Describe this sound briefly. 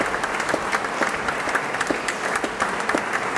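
Audience applauding: dense, even clapping that keeps up steadily throughout.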